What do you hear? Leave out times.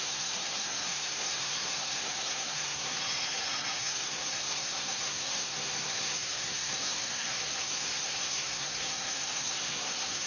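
Bandsaw sawmill running steadily with a high whine, its blade sawing lengthwise through a teak log.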